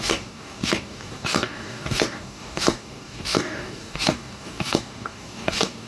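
Topps Match Attax football trading cards being flicked through one at a time by hand, each card slipping off the stack with a short crisp snap. There are about ten snaps, evenly paced at roughly one and a half a second.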